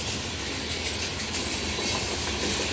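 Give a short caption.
Crude-oil tank cars of a long freight train rolling past close by: a steady low rumble of steel wheels with rapid clicking as they cross the rail joints.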